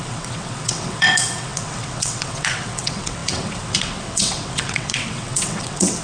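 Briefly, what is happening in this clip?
A spatula stirring glue and food colouring in a glass bowl: frequent light clicks and taps of the spatula against the glass, irregular.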